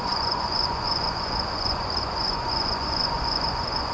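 Insects chirring steadily, a high pulsing trill like crickets, over a faint hiss.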